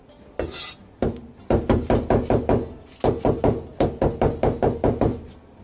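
Knife chopping ground pork and chicken on a cutting board, mincing the meat finer. A few single chops, then quick runs of about six strokes a second with short pauses between.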